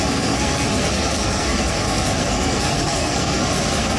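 Steady rushing noise of cars driving through deep floodwater, with engine rumble underneath.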